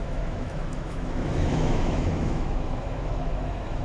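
Steady low rumbling background noise with no speech, swelling briefly about two seconds in.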